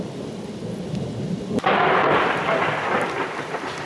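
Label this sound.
thunder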